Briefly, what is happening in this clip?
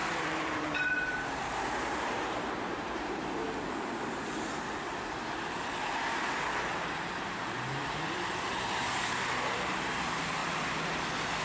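Street traffic with a heavy road vehicle's engine running steadily.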